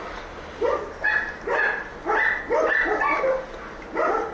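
A dog barking repeatedly, a string of short pitched barks about two a second, pausing briefly near the end.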